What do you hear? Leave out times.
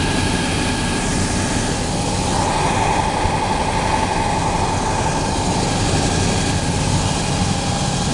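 Wide-belt sanding machine running with a loud, steady hiss and a steady whine held through it.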